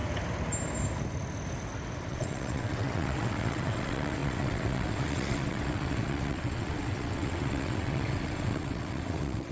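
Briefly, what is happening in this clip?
Tractor engines running in a slow road convoy.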